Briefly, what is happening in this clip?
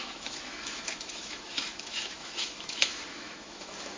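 Handling noises as an olive-green metal filter canister is fitted to the side port of a rubber gas mask: irregular clicks and taps.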